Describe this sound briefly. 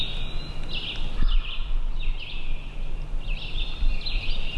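Songbirds singing throughout.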